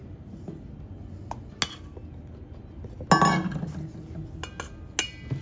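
A few metallic clinks as a stainless steel mesh sieve knocks against a stainless steel mixing bowl while flour is sifted in. The loudest knock, about three seconds in, rings briefly, and a quick cluster of lighter ringing taps follows near the end.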